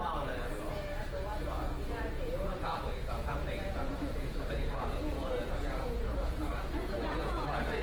Guangming St., Xindian Dist., New Taipei City - In the restaurant
In the restaurant